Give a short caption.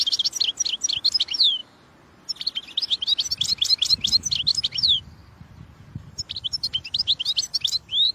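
A finch singing.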